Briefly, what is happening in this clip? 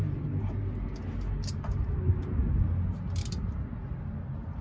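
Ratchet turning a universal oil filter wrench to loosen a spin-on oil filter, with irregular metallic clicks and clinks. A low steady hum runs underneath.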